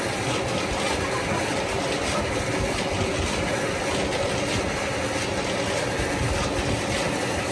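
An electric water pump running steadily, with a constant hum and an even hiss of pumped water pouring out. It is draining a flooded paddy field into the river.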